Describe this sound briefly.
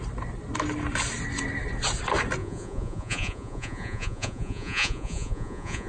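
Paper handling from a sticker book being searched through.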